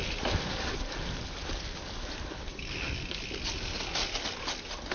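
Drop-bar gravel bike rolling over a leaf-covered dirt trail: tyres on dirt and leaves with the bike rattling over bumps, and the rear freewheel ticking as it coasts.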